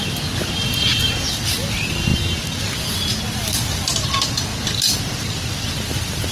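Aluminium bucket being carried and set down on grass, its wire handle clinking in a few sharp clicks about three and a half to five seconds in, the loudest as the bucket comes to rest.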